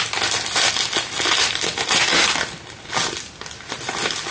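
A white mailer bag crinkling and rustling in the hands as it is opened, a run of irregular crackles with no steady rhythm.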